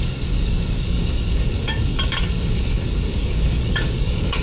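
A few faint, light clicks and taps of fuel injectors and fittings being handled and pressed into a metal fuel rail, in two small clusters about two and four seconds in, over a low steady background hum.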